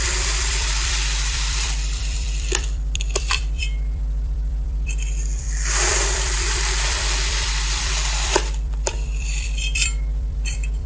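A wavy metal crinkle cutter pressed down through a block of kinetic sand, twice: each slice is a crunchy, grainy scraping lasting about two seconds, the first at the start and the second about six seconds in. A few sharp clicks follow each slice, and a steady low hum lies underneath.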